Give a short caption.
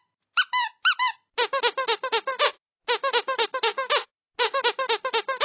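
Squeaky dog toy being squeezed.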